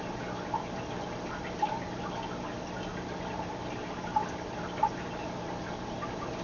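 Aquarium filter running steadily: water trickling over a low hum, with four soft drips breaking through.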